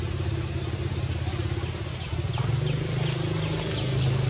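A steady engine drone, growing louder near the end, with faint short high chirps over it.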